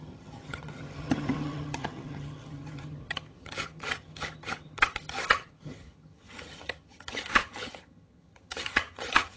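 Wooden parts of a homemade slingshot pistol being handled: the wooden barrel is moved and set down, giving an irregular run of short scrapes and knocks of wood on wood. A low steady hum is under the first half.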